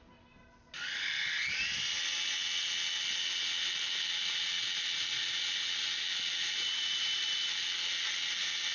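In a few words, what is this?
lathe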